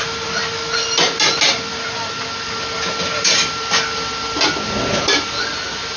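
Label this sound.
handling noise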